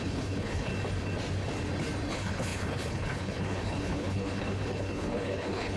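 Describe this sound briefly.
Loaded covered hopper cars of a freight train rolling past at speed: a steady rumble of steel wheels on rail with clickety-clack of the wheels over the track.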